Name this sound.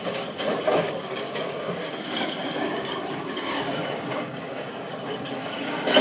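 excavator tracks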